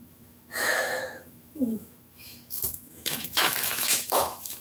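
Crinkling and clicking handling noise as craft supplies are picked up and moved about, in a dense run of crackles over the second half. A short breathy exhale comes about a second in.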